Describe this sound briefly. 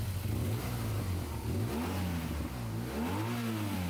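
BMW R1200GS Adventure's flat-twin boxer engine idling.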